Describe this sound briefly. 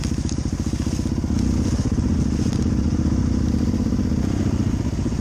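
Dirt bike engine running steadily while being ridden along a trail, heard close up from the rider's helmet. Brush and sticks crackle and snap against the bike now and then.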